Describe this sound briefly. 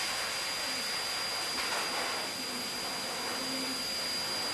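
High-velocity dog blower (grooming dryer) running steadily: a loud rush of air through the hose with a high motor whine, used to blow the dead undercoat out of a spitz-type dog's coat.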